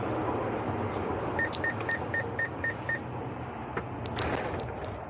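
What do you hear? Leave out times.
Car cabin road noise as the car brakes hard from highway speed.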